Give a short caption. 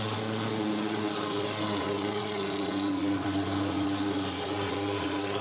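Pulse-jet engine of a thermal fogging machine running with one steady, loud drone.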